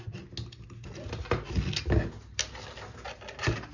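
Irregular clicks and light taps of small metal parts being handled: a hex screwdriver working on a screw, and an aluminium plate with its screws. A low steady hum runs beneath.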